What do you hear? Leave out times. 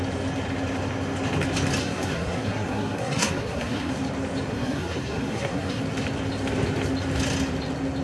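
City bus driving, heard from inside at the front of the cabin: a steady hum over low engine and road rumble.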